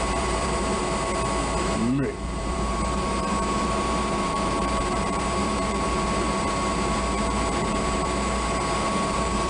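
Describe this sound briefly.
Steady, loud machinery drone in a mechanical room, carrying a constant high-pitched hum over a wide noise.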